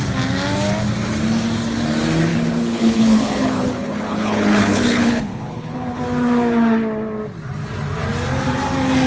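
Several drift cars' engines revving hard, their pitch rising and falling as they slide past in a group, over the noise of tyres spinning and squealing, with a brief lull a little after six and a half seconds in.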